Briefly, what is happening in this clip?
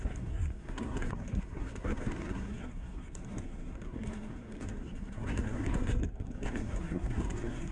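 Retro downhill mountain bike riding down a leaf-strewn dirt trail: tyres rolling over leaves and dirt, with clatter and knocks from the bike. It gets steadily louder as speed builds, with low wind rumble on the microphone.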